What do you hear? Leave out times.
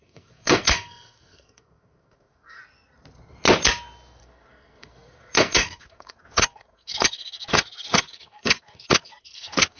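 Air-powered narrow-crown stapler driving staples into wooden beehive frame bars, each shot a sharp crack.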